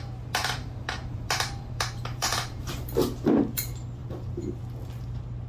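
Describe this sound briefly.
Hand work on a stripped Honda Benly 110 scooter engine.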